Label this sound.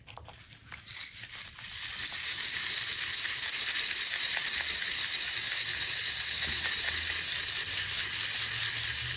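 wire brush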